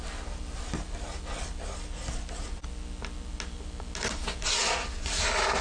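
A glue stick rubbed on the back of a printed cardstock image, with the card and book pages handled on a tabletop: a few light taps and clicks, then paper rustling about four and a half seconds in.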